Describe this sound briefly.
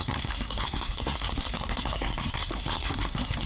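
Small electric motor turning the drum of a miniature concrete mixer, running steadily with a dense, rapid clatter and a low hum.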